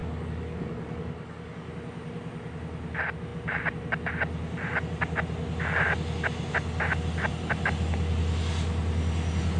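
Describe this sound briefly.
Diesel engines of an approaching EMD SD70ACU and GE Dash 9-44CW locomotive consist hauling tank cars.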